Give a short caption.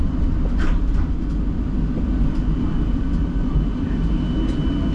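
Siemens Combino low-floor tram running in service, heard from the driver's cab: a steady low rumble of the wheels on street rails with scattered sharp clicks.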